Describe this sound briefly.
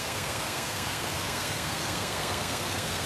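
Asama Otaki waterfall.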